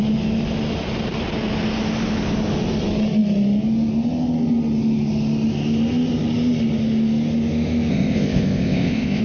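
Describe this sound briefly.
A Prostock pulling tractor's turbocharged diesel engine working hard under load down the track.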